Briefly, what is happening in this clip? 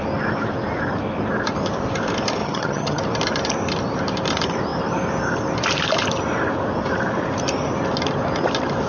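Pond-side ambience: a steady hiss with a bird's repeated high chirping call.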